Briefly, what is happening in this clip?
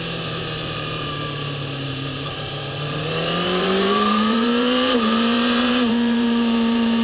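Kawasaki ZX-10R inline-four engine heard onboard at track speed.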